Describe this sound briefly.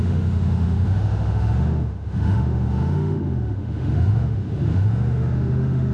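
Rock buggy's engine working under load as the buggy crawls up rock ledges.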